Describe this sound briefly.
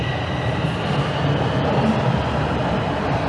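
Line 4 subway train running, its rumble growing steadily louder.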